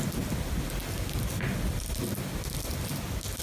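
Fork mashing banana in a small ceramic bowl: faint soft squishing with a few light clicks of the fork on the bowl.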